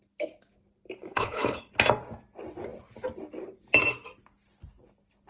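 Metal fork clinking and scraping against a ceramic bowl, with a drinking glass set down on the table: a run of sharp clinks and knocks from about half a second in to about four and a half seconds in.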